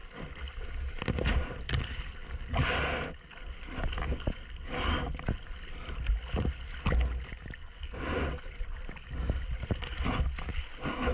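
Sea water rushing and splashing over a surfboard's nose and around a camera at the water's surface as the board moves through breaking waves. A steady low rumble with repeated short splashes.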